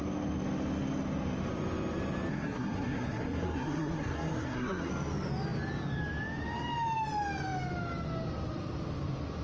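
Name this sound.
siren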